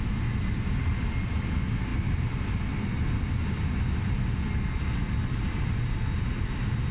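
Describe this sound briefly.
De Havilland Canada DHC-3 Otter floatplane's engine and propeller running steadily as it comes in low and lands on the water.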